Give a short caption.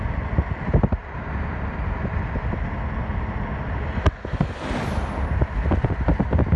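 Steady road and tyre noise inside a moving car.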